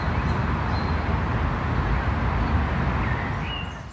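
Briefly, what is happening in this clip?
Outdoor ambience.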